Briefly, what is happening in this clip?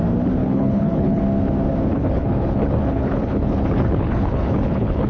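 Jet ski engine running under way, its note wavering up and down a few times, with wind buffeting the microphone.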